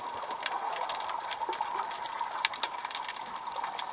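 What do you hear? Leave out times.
Underwater ambience picked up by a camera in its housing: a steady hiss with irregular sharp clicks and crackles scattered throughout.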